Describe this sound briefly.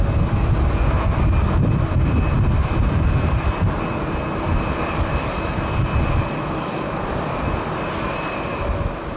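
Jet engines of a Boeing 737-800 airliner running steadily at taxi power, a continuous hum with steady whining tones. Gusts of strong wind buffet the microphone with uneven low rumbles throughout.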